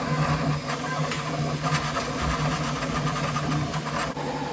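Bambu Lab X1 Carbon 3D printer printing at its top 'ludicrous' speed: motors and fans whir with a steady hum while the print head makes rapid moves.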